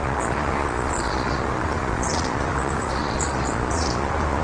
Contención Island Day 6 inner northeast - Walking to the sounds of Contención Island Day 6 Sunday January 10th
The Drive Moor Crescent Moorfield Lodore Road
Stood back from the edge of open grass
still
I am not obvious
a dog noses by then sees me
and freezes
then barks
to be chastised by its owner
England, United Kingdom, January 2021